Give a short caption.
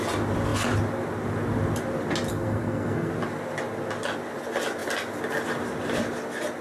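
Small tabletop handling noises.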